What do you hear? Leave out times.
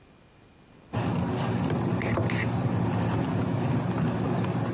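Wooden spoon scraping and pressing minced red onion against a stainless steel mesh strainer, with a few light clicks of the spoon on the metal rim.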